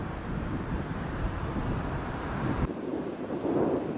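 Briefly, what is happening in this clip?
Jet airliner engines running at taxi power.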